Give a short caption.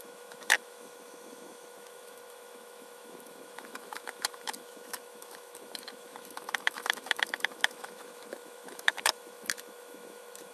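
Clicks, knocks and rattles of plastic and metal parts being handled as a blender motor is worked out of its plastic base.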